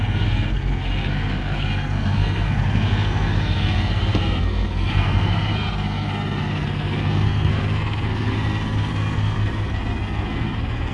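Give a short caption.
Mahindra 235 tractor's diesel engine running steadily under load as it pulls a fully loaded trolley.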